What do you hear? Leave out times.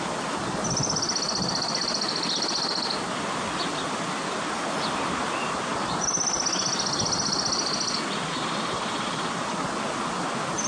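Arabian woodpecker calling.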